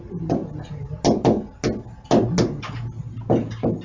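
Marker pen writing on a whiteboard: a run of short separate strokes, two or three a second.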